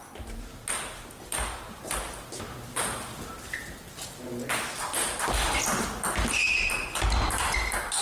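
Table tennis ball clicking off the rackets and bouncing on the table: a few single clicks at first, then a quick rally from about halfway.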